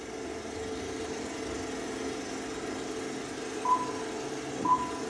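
Television static hiss with a faint steady hum under it, then two short high beeps about a second apart near the end, the one-per-second beeps of a film countdown leader.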